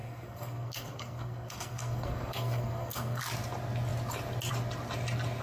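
Close-miked eating sounds: a person biting and chewing crunchy food, with irregular sharp wet clicks and crunches from the mouth.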